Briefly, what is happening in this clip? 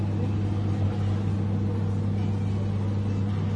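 A steady low machine hum, even in level throughout.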